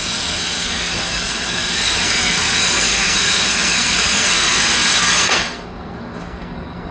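Cordless drill running in reverse, spinning a speedometer cable to drive the odometer in a Buick Grand National instrument cluster as a bench test of the odometer. The drill runs steadily, picks up a little about one and a half seconds in, and stops with a click about five seconds in.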